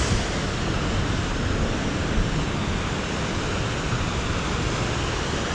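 Glacial meltwater rushing steadily, an even hiss with a low rumble under it.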